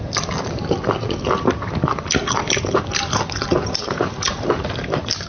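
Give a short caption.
Close-miked chewing and biting of spicy braised octopus tentacles: an irregular, continuous run of sharp, wet mouth clicks.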